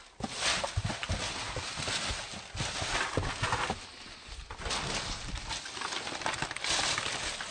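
Plastic bags, clear wrapping film and cardboard rustling and crinkling as gloved hands rummage through packaging waste, with frequent sharp crackles and knocks.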